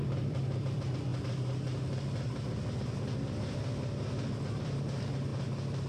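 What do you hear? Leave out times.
Drag-race bike built from a Yamaha NMAX, its engine bored out to 300 cc, running at a steady speed.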